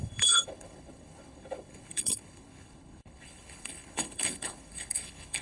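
Two sharp metal clinks with a ringing tone, about a second apart, as steel tools and bolts knock together during removal of the rear shock absorbers. A lighter clink follows, then a few soft knocks and scrapes.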